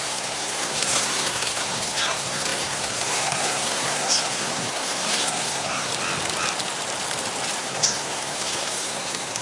Simpson's Gap, West MacDonnell Ranges, NT, Australia - Wind in the Reeds and Crows in the Sky - Simpson's Gap
A windy morning blowing the reeds by the Simpson's Gap waterhole with Crows flying overhead - DPA 4060 pair, Zoom H4n